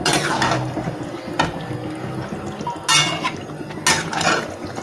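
Metal spatula scraping and clanking against a kadai while stirring raw marinated chicken pieces into masala, with a stroke every second or so.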